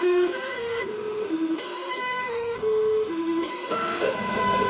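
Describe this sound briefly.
KRMx02 CNC router milling walnut: a steady router whine with the stepper motors sounding in shifting pitches as the axes move.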